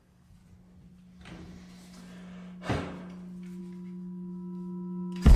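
Electric foil shaver running with a steady hum that slowly grows louder. Near the end comes a sudden loud clang that rings on and slowly dies away.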